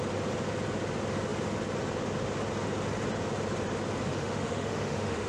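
Steady, loud drone of an aircraft in flight, heard in the cabin with the side door open: engine noise mixed with rushing air.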